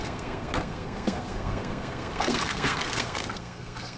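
Hooked tilapia splashing at the pond's surface as it is played in toward the landing net, with a quick run of splashes about two and a half seconds in. Near the end a quieter steady low hum takes over.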